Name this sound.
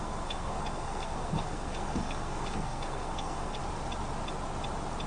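ticking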